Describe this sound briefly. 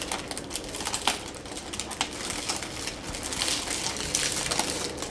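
Clear plastic gift bag crinkling and rustling in quick, irregular crackles as hands gather and tie its neck.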